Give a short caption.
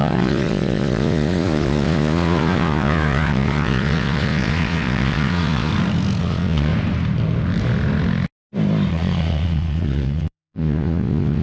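Racing quad (ATV) engines running.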